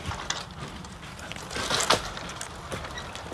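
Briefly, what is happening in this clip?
Agawa Boreal21 folding bow saw cutting through a standing dead cedar trunk, drying with its bark peeling, in fast, even strokes.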